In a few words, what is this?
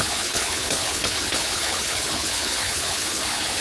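tool strikes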